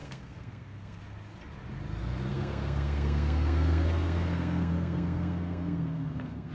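A motor vehicle passing by: a low engine hum with tyre and road hiss that swells to a peak about halfway through and then fades.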